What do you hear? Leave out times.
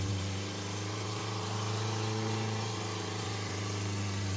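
Daihatsu Taft Hiline 4x4 engine working under load off-road.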